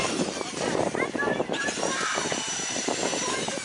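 Traxxas Rustler RC truck's motor and drivetrain giving a high whine, steady for a couple of seconds from about halfway in and dropping slightly as it stops, with people talking in the background.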